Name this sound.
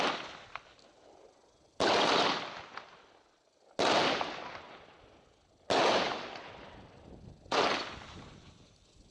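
fireworks battery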